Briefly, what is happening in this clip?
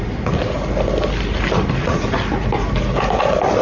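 Wooden spoon stirring butter and sugar in a stainless steel mixing bowl.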